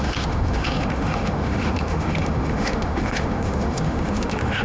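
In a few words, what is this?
cat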